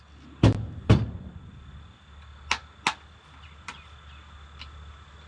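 Two firm taps on the jammed KS-12 shotgun's magazine, about half a second apart, followed by a few lighter clicks of handling. The magazine has a stoppage inside it, and the tapping does not clear it.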